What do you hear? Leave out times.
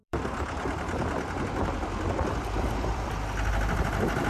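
Jeep driving: its engine running under a loud, steady rush of noise and low rumble.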